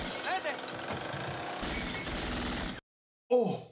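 Film soundtrack of a violent scene: a chainsaw running under shouting, with glass shattering as shots go through a mirror. The whole mix cuts off abruptly about three seconds in.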